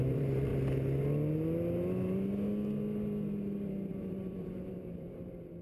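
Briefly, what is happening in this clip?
Yamaha snowmobile engine running under throttle along a trail, its pitch rising and falling as the rider works the throttle.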